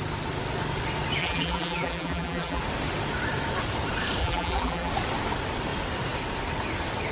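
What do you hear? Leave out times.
Forest ambience.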